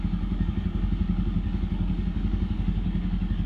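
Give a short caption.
Jawa 42 Bobber's single-cylinder engine running steadily at idle through its dual exhausts, with no revving.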